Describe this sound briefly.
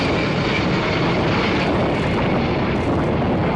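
Jet noise from A-10 Thunderbolt II attack jets' twin TF34 turbofan engines as they fly over and land.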